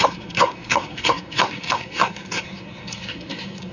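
Kitchen knife chopping bok choy on a wooden cutting board: about eight quick, even chops, roughly three a second, which then fade to light, faint cuts after about two and a half seconds.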